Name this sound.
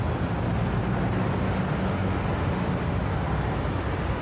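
engine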